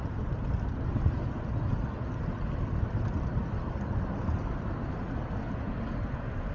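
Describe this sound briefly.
Steady low rumbling outdoor noise heard while cycling, swelling and easing, with no single clear event standing out.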